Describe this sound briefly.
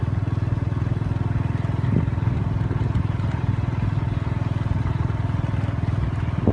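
Small motorbike engine running steadily while riding along, its low hum unbroken.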